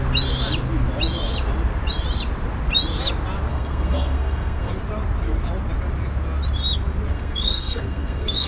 cologne, rheinauhalbinsel, schokomuseum, seegreifvögel
seeadler und andere greifvögel bei einer tierschau auf der museumsdachterasse, morgens
soundmap nrw:
social ambiences, topographic field recordings
rheinauhalbinsel, schokoladenmuseum